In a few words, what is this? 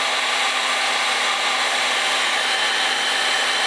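heat gun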